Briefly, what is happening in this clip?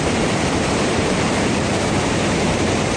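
Waterfall pouring over rock ledges: a loud, steady rush of water.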